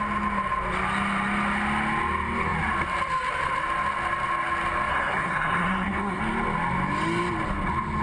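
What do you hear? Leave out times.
Drift car's engine, heard from a camera mounted on the car's body, revving up and down again and again as it builds speed and drifts.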